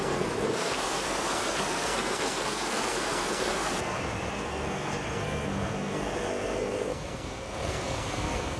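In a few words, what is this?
rain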